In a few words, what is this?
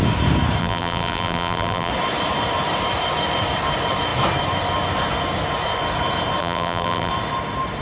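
diesel locomotive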